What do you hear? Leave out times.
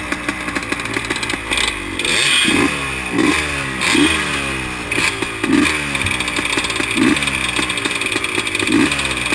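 Yamaha Blaster's single-cylinder two-stroke engine, tuned, being blipped over and over at low speed. Each rev rises sharply and falls back toward idle.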